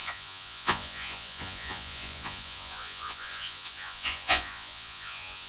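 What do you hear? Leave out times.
Diced ginger and chopped onion frying in a nonstick wok, a steady sizzle under irregular clicks and knocks as a wooden spatula stirs and taps against the pan.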